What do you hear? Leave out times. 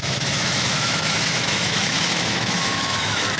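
Several demolition derby cars' engines running together in a steady, dense din.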